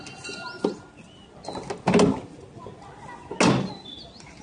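Plastic side panel of a Symphony air cooler being worked loose and pulled off: two sharp plastic knocks, about two seconds in and three and a half seconds in, the second louder. Faint bird chirps behind.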